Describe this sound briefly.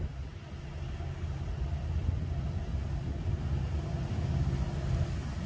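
Union Pacific 1943, an EMD SD70ACe diesel locomotive, approaching and passing.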